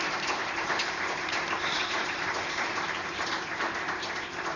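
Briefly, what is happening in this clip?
Audience applauding with steady, dense clapping.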